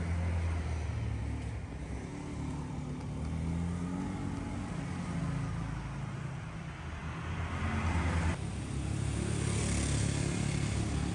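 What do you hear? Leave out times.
Motor vehicle engines and road traffic, with engine notes rising and falling as vehicles pass.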